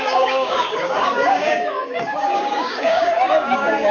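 Several people talking at once in a large hall, voices overlapping without a break.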